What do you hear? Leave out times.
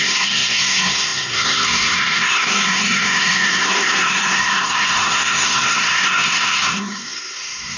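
Angle grinder cutting into the steel top of a safe.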